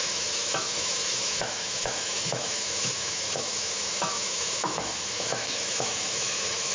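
Diced onions and chilli sizzling gently in butter and olive oil in a stainless steel pot while being stirred with a wooden spoon, which gives a handful of irregular scrapes and knocks against the pot.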